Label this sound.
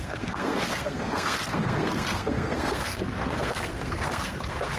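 footsteps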